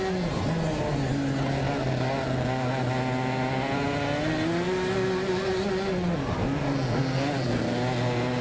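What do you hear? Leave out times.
Racing kart engine at full throttle.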